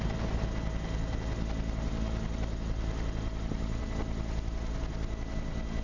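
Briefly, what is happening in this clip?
Military helicopter in flight, its engine and rotor running at a steady, loud drone, heard from inside the cabin.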